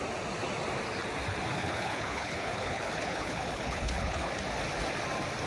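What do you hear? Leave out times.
Rushing water of a mountain river or stream: a steady, even hiss.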